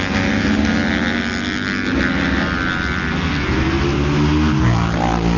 Jacksons Ln, Scarborough, UK - Gold Cup 2020 ...
Gold Cup 2020 ... Twins practice ... dpas sandwich box to MixPre3 ...
11 September, 09:32